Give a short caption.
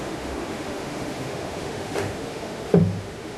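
Heavy rain falling in a steady hiss.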